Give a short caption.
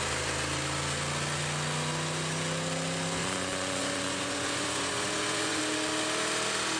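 1997 Mustang GT's 4.6-litre V8 making a dyno pull on a chassis dyno's rollers.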